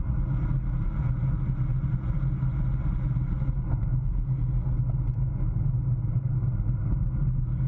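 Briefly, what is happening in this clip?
Steady wind rush and tyre-on-road noise picked up by a camera mounted on a road bike's handlebars, riding at about 22 mph.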